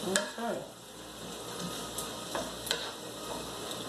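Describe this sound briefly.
Wooden spoon stirring vegetables in a skillet over a gas burner: irregular scrapes and knocks of the spoon against the pan over a steady sizzle of the frying food.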